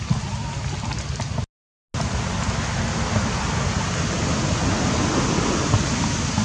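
Steady rain falling on forest foliage, a dense even patter with a few separate drip ticks. The sound cuts out completely for about half a second near two seconds in, then carries on.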